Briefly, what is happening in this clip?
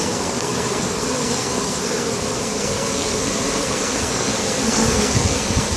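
Steady buzzing of a mass of honey bees over an open, overcrowded hive box.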